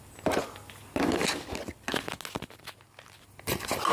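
Small plastic toy pieces and a paper wrapper being handled on a tabletop: a series of short clicks and crinkles, bunched about a second in, about two seconds in, and near the end.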